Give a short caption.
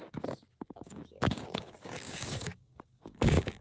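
Paper rustling and crinkling close to the microphone as pleated craft paper is handled and folded into a fan, with scraping as it rubs against the covered device.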